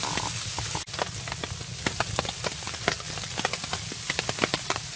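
Wood fire crackling inside a small tent wood stove: irregular sharp pops and ticks, several a second, over a steady hiss.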